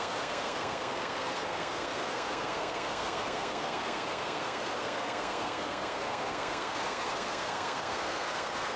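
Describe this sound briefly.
Steady rush of wind buffeting the microphone of a camera on a moving scooter, with a faint steady hum from the scooter's engine under it.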